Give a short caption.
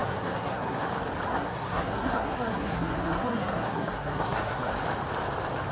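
Steady rushing noise of the swollen river swirling around a stone bridge pier, with wind on the microphone.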